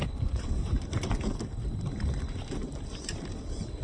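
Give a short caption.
Off-road RC crawler truck driving over loose rocks, its tyres crunching and stones clicking now and then, over a low rumble of wind on the microphone.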